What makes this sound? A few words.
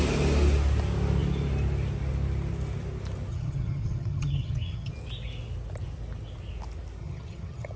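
vehicle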